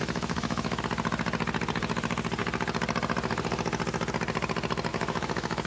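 Trap skiff's inboard engine idling with a steady, rapid, even pulse.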